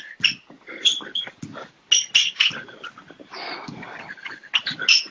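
Fast tennis footwork on a hard, slippery floor: an irregular run of quick shoe taps and squeaks, with a brief shuffling scrape partway through.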